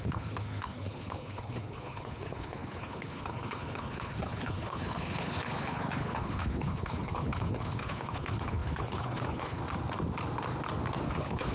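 Hooves of a Marwari horse clip-clopping on a paved road in a quick, even rhythm of hoof strikes.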